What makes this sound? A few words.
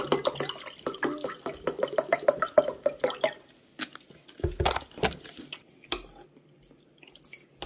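spoon stirring porridge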